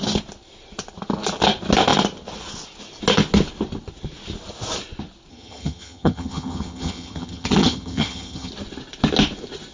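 Packing tape on a cardboard shipping box being slit with a screwdriver and the flaps torn open: a series of short rips and scrapes of tape and cardboard.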